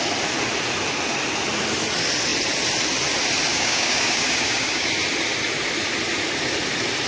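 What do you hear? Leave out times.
Stream water spilling over a low concrete weir into the pool below: a steady rushing noise.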